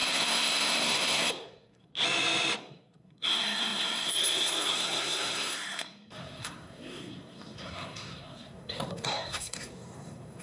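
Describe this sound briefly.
Cordless drill boring into a beech-wood block in several short bursts.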